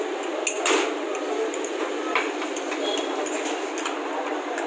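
Metal spoon clinking and knocking against a tall glass as a falooda is stirred, over a steady background hiss; a louder knock comes about a second in.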